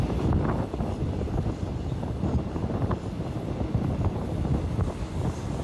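Passenger train running along the track, heard from an open coach window: a steady, loud rumble of wheels on rail with a few faint clicks, and wind blowing on the microphone.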